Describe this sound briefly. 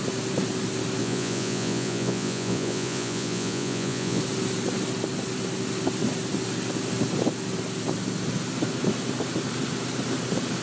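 Inboard engine of a Nautique wakeboard boat running steadily under way, a constant low drone, with the rush of water and wind buffeting the microphone.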